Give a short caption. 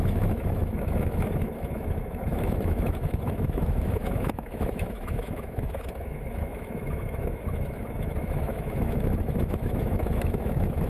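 Off-road vehicle driving along a dirt road, heard from a camera on its hood: a steady, loud low rumble of engine and tyres on dirt that runs on without a break.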